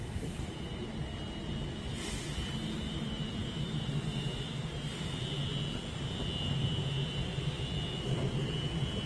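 A train running at the station: a steady low rumble under a constant high whine, slowly growing louder.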